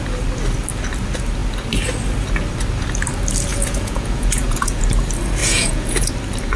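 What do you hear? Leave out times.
A person chewing and biting a mouthful of rice, bacon, scrambled egg and garlic close to the microphone, with irregular small crunches and clicks.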